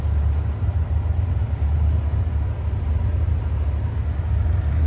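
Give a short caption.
Off-road vehicle engine running steadily on a trail.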